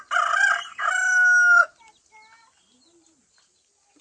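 A rooster crowing once: a loud cock-a-doodle-doo in three parts, the last a long held note, lasting about two seconds.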